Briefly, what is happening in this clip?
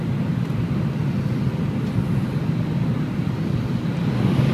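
Shinkansen bullet train heard from inside the passenger cabin, running at about 200 km/h through a tunnel: a steady deep rushing rumble.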